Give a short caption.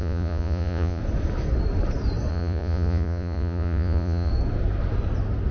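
Outdoor ambience: a steady low rumble with a few short, faint bird chirps.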